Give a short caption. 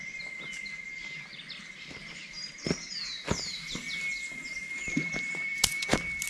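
Many wild birds chirping and calling at once, overlapping short calls.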